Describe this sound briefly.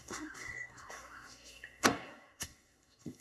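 Cleaver chopping through a watermelon onto a wooden cutting board: a string of sharp knocks.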